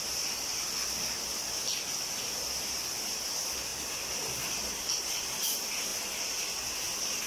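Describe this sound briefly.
Steady high-pitched background drone.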